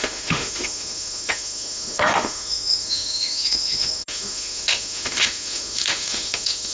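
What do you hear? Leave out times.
Steady high chirring of insects.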